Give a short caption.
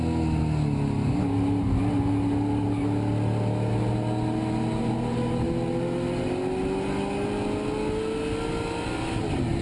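Race car engine heard from inside its cabin, running hard the whole time; its revs climb along the straights and drop several times as it slows and comes through the corners.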